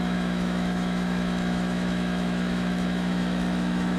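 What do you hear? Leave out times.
Steady low hum made of several unchanging tones.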